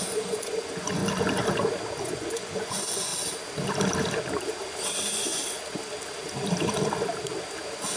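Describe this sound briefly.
Scuba diver breathing through a regulator underwater: a short hiss on each inhale.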